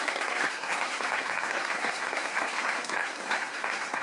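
Theatre audience applauding: many hands clapping at a steady level.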